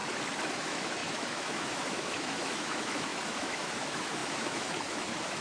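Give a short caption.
Many fountain jets and small cascades splashing steadily into a long stone water channel: the Hundred Fountains, with water spouting from rows of carved stone masks.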